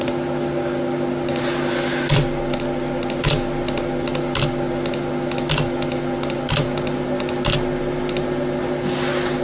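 Computer keyboard and mouse clicks: a string of separate sharp clicks roughly a second apart, with fainter ones between, over a steady low hum.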